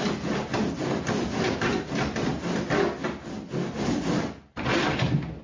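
Surform-type rasp, its handle flipped to work like a bench plane, shaving the stacked foam edges of a kayak hull in quick strokes: a dense, rapid scraping with two short pauses about four and a half and five and a half seconds in.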